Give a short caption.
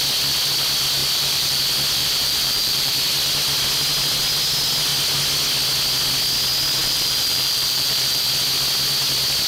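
A drone's electric motors and propellers whine steadily in flight, a loud high whine over a low hum.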